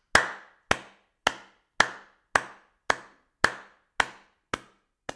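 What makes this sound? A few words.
knocking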